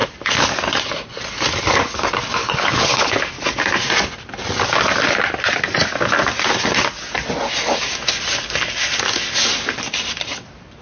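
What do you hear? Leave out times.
Vintage paper pages of a thick handmade junk journal being turned and handled, making soft, intermittent rustling and crinkling.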